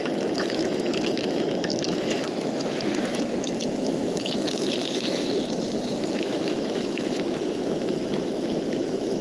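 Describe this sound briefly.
Walleye frying in hot oil in a pan: a steady sizzle with a scatter of small crackling pops.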